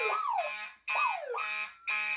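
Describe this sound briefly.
Fire alarm horns sounding in a rapid, even pulse, set off by a manual pull station.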